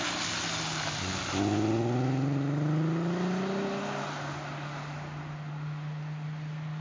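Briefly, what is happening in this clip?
Audi A3 quattro driven hard on a wet track: its engine note climbs again and again as it accelerates through the gears, with stretches of steady engine note between. There is a hiss of tyres on the wet surface, and sudden jumps where separate passes are cut together.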